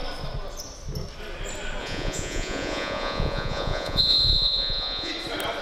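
Futsal ball thudding on the hard indoor court as it is kicked and bounces, with players calling out, echoing in a large sports hall. A steady high tone sounds for about a second and a half near the end.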